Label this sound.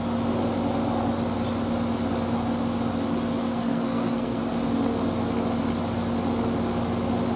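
mechanical hum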